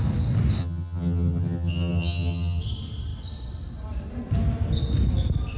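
Basketball game play on a hardwood gym floor: sneakers squeak in many short, high-pitched chirps over thuds of the dribbled ball and players' feet, with voices in the background.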